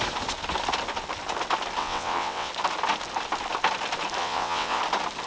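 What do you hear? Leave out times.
Heavy rain falling and striking water, a steady dense hiss with fine crackle.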